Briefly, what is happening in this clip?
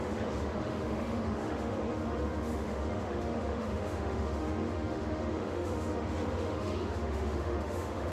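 Rubber-tyred VAL automatic metro train running through a tunnel, heard from inside the front of the car: a steady low rumble with a constant electric hum on top.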